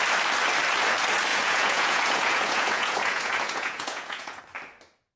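Audience applauding, fading away over the last couple of seconds and ending about four and a half seconds in.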